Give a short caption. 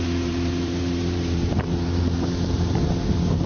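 Small outboard motor driving a boat underway.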